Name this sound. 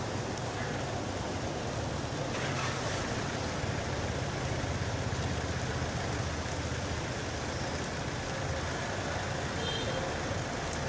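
rain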